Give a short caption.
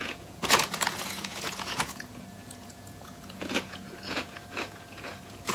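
Close, quiet crunching and chewing of sea salt Popchips, popped potato chips, in short bursts of bites.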